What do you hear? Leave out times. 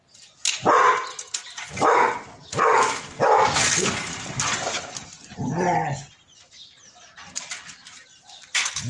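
A dog barking in three bouts.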